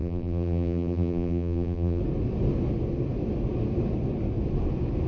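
Car driving, its tyre and engine noise a steady low rumble heard from inside the cabin.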